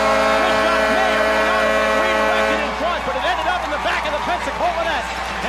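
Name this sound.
goal horn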